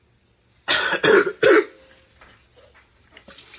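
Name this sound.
cough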